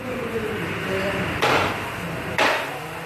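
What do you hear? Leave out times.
Cleaver striking a chopping board in sharp knocks.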